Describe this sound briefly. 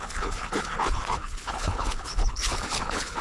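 Hunting dog panting rapidly while it searches through dry grass for game birds, with rustling and scuffing steps on dry ground.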